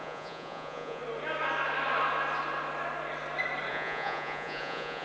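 Indistinct voices of futsal players and spectators in an indoor sports hall, over a steady low hum; the voices grow louder about one and a half seconds in.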